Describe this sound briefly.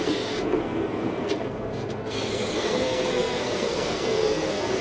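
Heavy wrecker's diesel engine running to drive its hydraulic winches as it drags a backhoe out of the water, a steady drone whose pitch wavers with the load.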